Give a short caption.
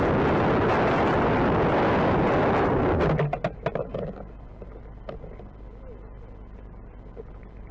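Loud, steady rush of wind over a camera riding on a Radian RC glider in a fast dive.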